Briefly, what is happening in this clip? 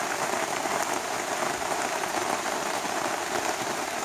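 Steady rain falling on the canopy overhead and the campsite, with scattered sharp drop ticks.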